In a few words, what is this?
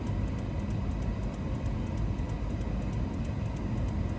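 truck engine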